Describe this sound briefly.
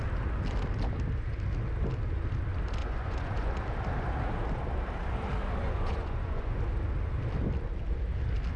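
Wind buffeting the microphone of a bicycle-mounted camera during a ride along a city road: a steady low rumble over traffic noise, with scattered sharp clicks and rattles.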